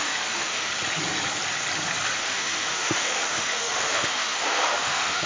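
Steady rush of running water in a polar bear's pool, with a few faint knocks.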